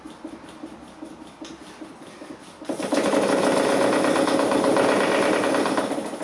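Stuart S-50 steam mill engine running with a soft, fast ticking. About three seconds in, as the boiler's steam valve is turned, it breaks suddenly into a much louder rapid chuffing clatter with steam hiss, which eases off near the end.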